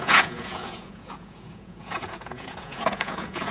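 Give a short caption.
Paper pages of a book being leafed through and turned, in a series of short rustles.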